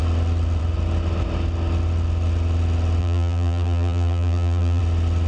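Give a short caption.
Cessna 172P's four-cylinder Lycoming engine and propeller droning steadily in flight, a loud, even low hum.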